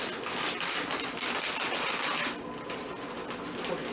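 Plastic bag of shredded mozzarella crinkling as it is handled and opened, a dense crackling for about two and a half seconds, then quieter.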